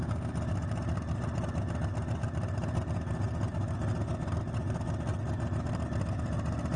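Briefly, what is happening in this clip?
Supercharged V8 of a dragster idling loudly and steadily.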